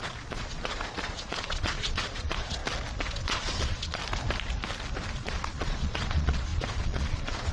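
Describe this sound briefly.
A runner's footfalls on a tarmac promenade in a steady rhythm, with wind rumbling on the microphone.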